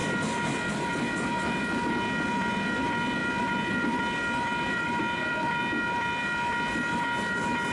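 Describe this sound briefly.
Freight train of refrigerated boxcars rolling past, wheels rumbling and clicking on the rails, over a steady high-pitched ringing made of several tones held throughout.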